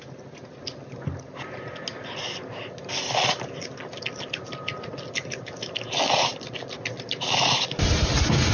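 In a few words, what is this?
simmering food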